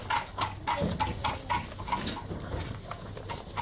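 Rhythmic hollow knocking, about three knocks a second, each with a short ring, thinning out after about two seconds.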